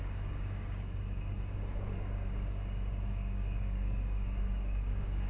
Coimbra, Rua do Corpo de Deus
a seamstress working machine listening to the radio